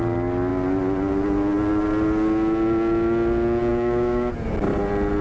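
Kawasaki Ninja 150 RR two-stroke engine pulling hard under acceleration, its pitch climbing steadily; about four and a half seconds in the sound breaks briefly at a gear change and then carries on climbing.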